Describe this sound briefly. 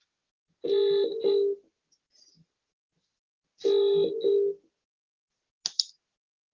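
Telephone hold tone heard over a phone line while waiting in a call queue.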